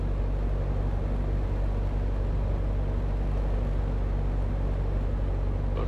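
Cessna 172's piston engine and propeller droning steadily, heard from inside the cabin during a landing approach.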